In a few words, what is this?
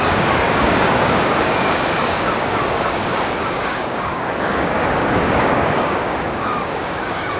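sea water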